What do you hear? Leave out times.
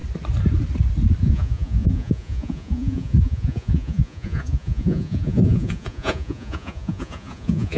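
Hoofbeats of horses cantering on a sand arena: irregular dull thuds, some closer and louder, with light clicks between.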